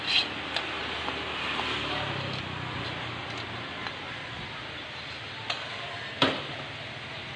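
A metal spoon scraping and clicking against a wok as stir-fried papaya leaves are served out, with a sharp knock about six and a half seconds in. A motor vehicle's engine hums in the background for a couple of seconds.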